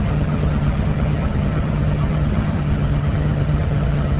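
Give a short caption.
Harley-Davidson Road Glide's Milwaukee-Eight V-twin idling steadily.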